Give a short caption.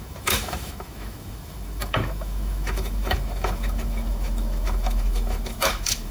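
Scattered sharp clicks and light knocks, about eight spread out, from a graphics card and its power cables being handled and lifted off its mount in an open-frame PC case.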